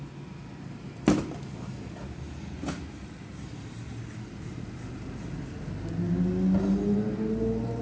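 A motor vehicle engine passing by, growing louder with its pitch slowly rising in the last few seconds, over a low steady rumble; a sharp knock about a second in and a lighter one a second and a half later.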